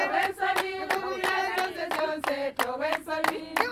Simatelele, Binga, Zimbabwe - Let's work and stand on our own feet...
The women of Zubo's Simatelele Women's Forum are singing and dancing after a forum meting... they encourage each other and other women to stand on their own feed, economically; not just expecting their husbands to care for them...
Zubo Trust is a women’s organization bringing women together for self-empowerment.